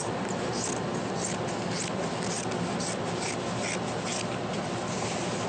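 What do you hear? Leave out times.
Fabric scissors cutting through denim: a faint, irregular series of short snips and crunches as the blades work along the jeans leg.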